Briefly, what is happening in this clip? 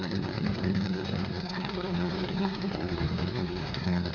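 A DJI quadcopter's electric motors and propellers whir steadily, heard close up from its onboard camera.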